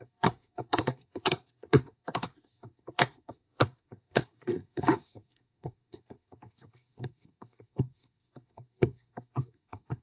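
Fingers pressing the bubbles of a silicone frog-shaped pop-it fidget toy: a quick, irregular string of popping clicks, louder over the first half and softer after.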